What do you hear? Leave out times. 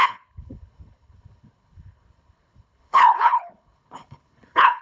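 Chihuahua barking: a single sharp, high bark.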